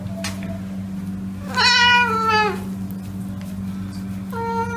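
Domestic cat meowing twice while wet and being shampooed in a bath: a longer call about two seconds in, the loudest sound, and a second one near the end, each falling in pitch as it ends. A steady low hum runs underneath.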